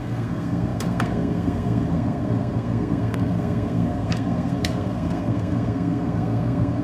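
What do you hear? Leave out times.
Steady low machine hum, with a few faint light clicks from the bench as metal tweezers are handled.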